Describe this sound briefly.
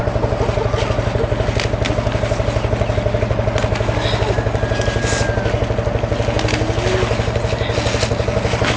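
Steady low drone of an engine running at constant speed, with scattered snaps and rustles of leafy greens being picked by hand.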